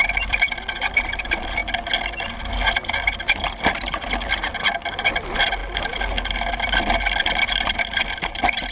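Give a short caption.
Small off-road vehicle driving fast over dirt, its fat tyre and frame heard up close with a steady high whine over the rush of tyre and wind noise.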